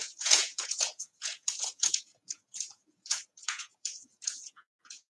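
A sheet of paper crinkling and rustling in the hands as it is peeled off and folded up: a quick, irregular run of short crackles.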